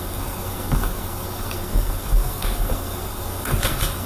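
Computer keyboard keys pressed a few times with pauses between presses, ending in a quick run of three clicks.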